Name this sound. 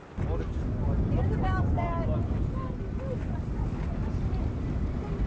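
wind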